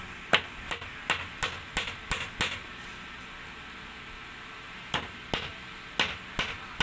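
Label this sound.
hammer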